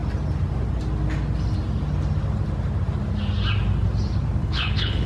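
Small birds chirping a few times in the second half, over a steady low rumble. A single sharp knock stands out near the end.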